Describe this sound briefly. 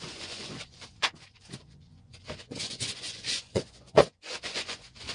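Unboxing: a cardboard box handled and opened, its flaps and contents scraping, with scattered knocks and clicks.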